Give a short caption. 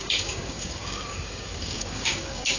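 Mustard seeds popping in hot oil in a kadai: faint, scattered sharp pops at irregular intervals. This is the tempering spluttering, the sign that the oil is hot enough.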